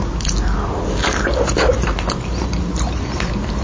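A person biting into and chewing a fresh strawberry close to the microphone: a scattering of short, wet mouth clicks and crunches.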